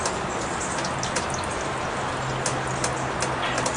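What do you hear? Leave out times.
Steady rain falling, with many individual drops ticking sharply and irregularly on nearby surfaces.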